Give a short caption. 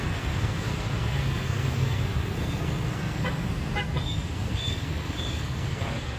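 Steady city street traffic of motorbikes and cars, a constant low rumble.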